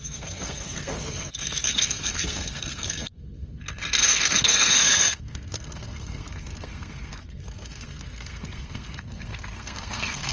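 Sprinkles and small clay toppings poured onto a tub of slime, rattling and clinking. The sound is loudest for about a second around the middle, then drops to a quieter rustle as a gloved hand works the toppings in.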